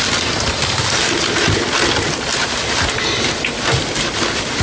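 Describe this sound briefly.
Wooden spoon stirring flour into dough in a stainless steel mixing bowl.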